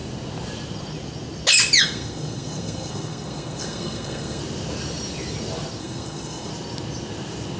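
Pet parrot gives a short, loud screech: two quick calls falling steeply in pitch, about one and a half seconds in.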